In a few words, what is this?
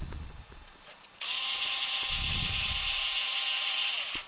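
electric screwdriver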